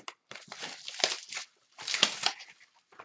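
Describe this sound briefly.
A 2016-17 Panini Totally Certified basketball card pack being torn open and its wrapper crinkled, with the cards handled.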